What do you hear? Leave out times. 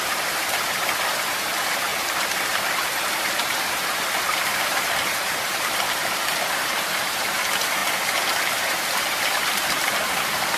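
Heavy rain falling steadily, an even hiss of many drops.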